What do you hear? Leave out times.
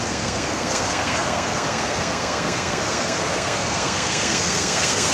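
Sea surf washing steadily, swelling now and then, with wind on the microphone.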